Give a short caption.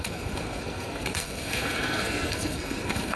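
Pikopiko (hen and chicken fern) shoots snapped off by hand: four sharp snaps.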